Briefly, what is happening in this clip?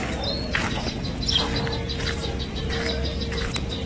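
Birds chirping and calling all around, many short high chirps and whistles overlapping, over a faint steady hum that breaks off and comes back several times.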